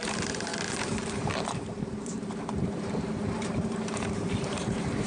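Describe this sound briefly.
A whale's blow.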